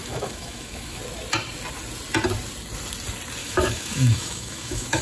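Chicken sizzling on the hot grate of a Ninja Foodi indoor grill, with four sharp clacks of tongs against the grill as the pieces are turned.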